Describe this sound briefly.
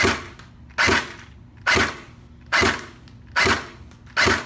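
CYMA SVU airsoft rifle firing single shots in a steady series, each a sharp crack with a short tail, through a chronograph on its muzzle.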